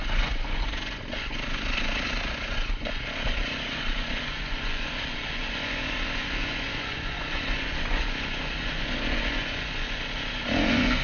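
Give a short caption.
Yamaha dirt bike engine running under way on a dirt trail, heard from the rider's seat.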